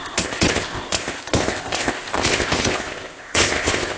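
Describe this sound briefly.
Close-range fireworks cake (multi-shot battery) firing: a rapid, irregular string of sharp launch bangs and breaks, with a few stretches of hissing from fountain and comet tails.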